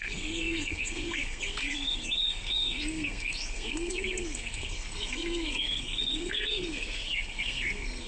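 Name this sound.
birds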